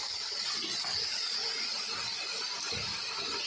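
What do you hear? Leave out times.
Chicken and vegetable stir-fry sizzling steadily in a hot wok, the soy and chilli sauces just poured in, with a couple of light clicks from the wooden spatula.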